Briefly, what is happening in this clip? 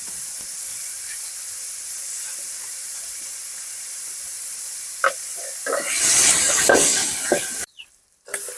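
Food sizzling as it fries in a pan.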